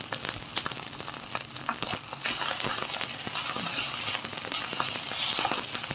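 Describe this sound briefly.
Crackling, sizzling hiss full of small pops.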